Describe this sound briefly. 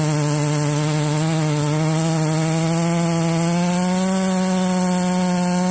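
Stihl MS461 two-stroke chainsaw bucking green fir at full throttle, its pitch sagging as the chain loads in the wood.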